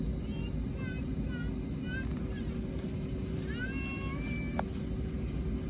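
Cabin noise of an Airbus A320 on the ground before takeoff: the engines and airframe make a steady low rumble with a constant hum. A few faint, short, high squeaky calls rise and fall over it, the clearest about three and a half seconds in.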